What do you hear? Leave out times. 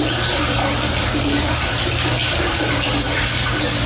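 Hot spring water pouring from a bamboo spout into a stone bath, a steady trickle and splash that does not change.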